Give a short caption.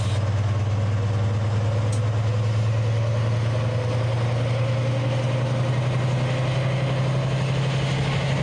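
Freightliner Class 70 diesel locomotive's GE PowerHaul V16 engine working under load as it hauls a container train slowly past, a steady low drone.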